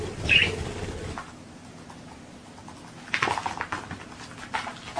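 Light tapping and scrabbling of a cat's paws on a wooden parquet floor as it chases a laser dot, busiest a little after three seconds in. A short high chirp comes about half a second in.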